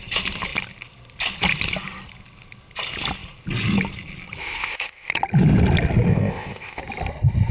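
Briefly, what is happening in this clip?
Water sloshing and splashing at a boat hull's waterline in irregular surges while the hull is scrubbed by hand with a scrub pad.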